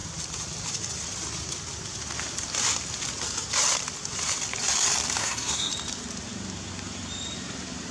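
Dry leaf litter crackling and rustling in three short bursts, about two and a half, three and a half and four and a half seconds in, as the macaques move over it. Faint bird chirps sound in the background.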